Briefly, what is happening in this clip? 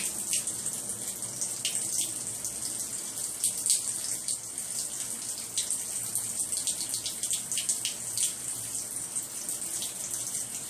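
A thin stream of running water splashing onto a turtle's shell and a wet tiled floor.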